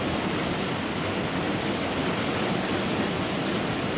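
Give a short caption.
Heavy rain mixed with hail pouring down: a loud, steady, dense hiss.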